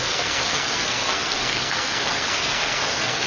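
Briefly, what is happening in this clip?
Heavy rain falling steadily, an even hiss of many drops with no breaks or claps of thunder.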